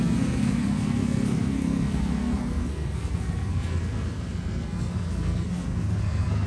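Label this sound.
traffic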